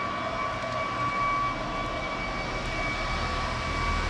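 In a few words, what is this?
machine drone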